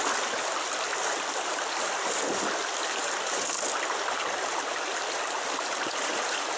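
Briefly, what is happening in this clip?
Shallow rocky river flowing steadily over riffles, with a few brief sharp sounds.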